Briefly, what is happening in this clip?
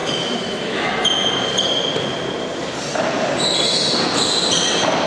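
Padel rally in an echoing indoor court: a padel ball struck by paddles and bouncing off the floor and walls.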